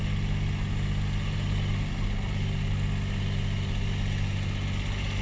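Engine of a small ship's rescue boat running steadily, its low drone holding one even note throughout.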